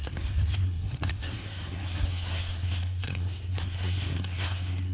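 Secateurs snipping strawberry leaf stalks and runners: several sharp clicks spread through, with rustling of the foliage, over a steady low hum.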